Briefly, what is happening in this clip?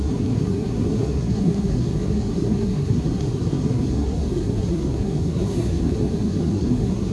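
Jet airliner cabin noise in flight: a steady low rumble of engines and airflow with a constant hum on top.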